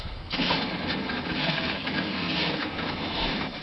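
Air-cooled 1700cc flat-four engine of a 1970s VW bay-window bus being started off a jump-starter pack: a click, then the engine turning over for about three seconds before it stops near the end.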